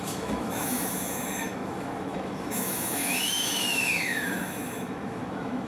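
JR Central 383 series limited express train standing at the platform just after arriving, letting out two bursts of compressed-air hiss. During the second burst a whistling tone rises and then falls, over a steady low hum.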